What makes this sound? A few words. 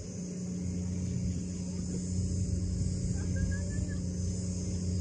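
engine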